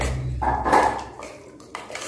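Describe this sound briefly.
Hands mixing flour and chopped fenugreek leaves in a stainless steel bowl: irregular scrapes and clinks against the steel.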